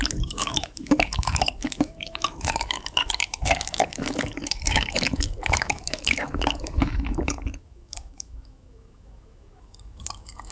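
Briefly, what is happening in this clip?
Close-miked biting and chewing of raw honeycomb.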